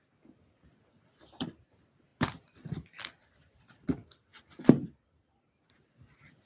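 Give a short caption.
Savannah kitten at play with a hand and toys on a rug: scattered, irregular soft thumps, taps and rustles, with a few heavier thumps.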